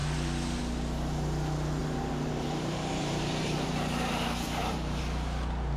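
Pressure washer running with the gun held open. A steady engine-and-pump drone sits under the hiss of soft-wash solution spraying from the wand's fan tip against the house wall. Near the end the drone shifts pitch and dips briefly.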